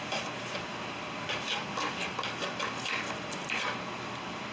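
Palette knife dabbing and scraping oil paint onto a stretched canvas: irregular soft taps and short scrapes, the loudest about three seconds in.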